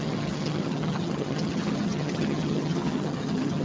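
Steady rushing noise of rain and flash-flood water heard inside a vehicle's cabin as it drives through the flooded road.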